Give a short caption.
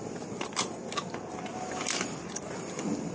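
A dog chewing and tearing a piece of roti flatbread, a handful of short sharp clicks of teeth and jaws.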